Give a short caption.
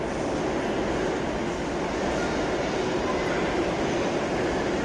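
A steady, loud rumbling din of city noise with no distinct knocks or voices standing out.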